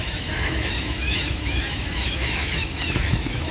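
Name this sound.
birds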